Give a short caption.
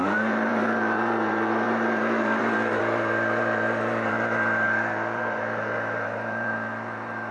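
Leaf blower running at full throttle.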